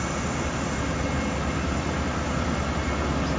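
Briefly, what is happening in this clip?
Heavy diesel engine of a road-train prime mover hauling cement tankers, running with a steady low hum as it crawls slowly across a causeway, under a constant broad hiss.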